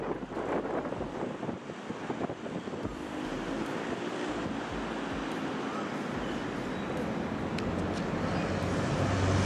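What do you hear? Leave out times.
Steady wash of city traffic noise.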